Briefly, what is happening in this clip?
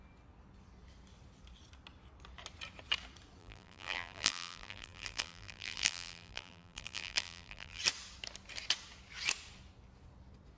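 A recurve bow shot again and again in quick succession.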